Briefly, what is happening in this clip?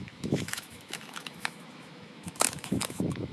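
Clear plastic packaging bag crinkling and rustling as the metal key ring sealed inside is handled, with light clicks, taps and bumps against the table.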